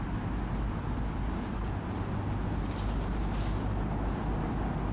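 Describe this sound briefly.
City street traffic noise: a steady wash of road noise with a low engine rumble.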